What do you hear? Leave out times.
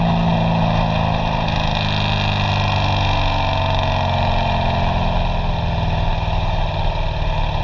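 Exhaust of a supercharged 2014 C7 Corvette's 6.2-litre LT1 V8, fitted with catless long-tube headers and a 3-inch X-pipe, heard at the tailpipes while driving.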